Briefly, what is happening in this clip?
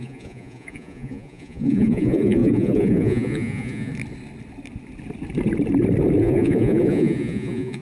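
Scuba diver breathing underwater through a regulator.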